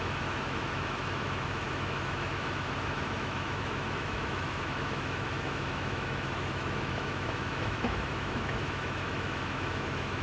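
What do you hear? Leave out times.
Steady machine drone: a low hum with several even tones held at one level.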